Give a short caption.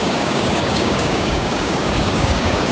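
Heavy rain pouring on a paved street, a steady dense hiss.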